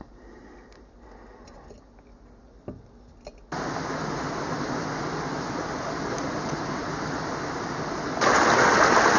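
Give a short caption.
Air rushing from a bellows nozzle into a glowing charcoal fire.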